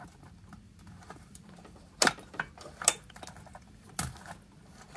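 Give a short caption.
Scattered mechanical clicks and rattles as a Husqvarna 365 Special chainsaw is pulled over slowly by hand with a piece of solder in the spark plug hole, the piston flattening the solder to gauge squish clearance.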